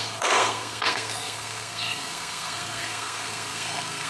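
Hammer blows driving a nail into a hardwood plank: three sharp strikes in the first second, then a pause with only a faint steady hum.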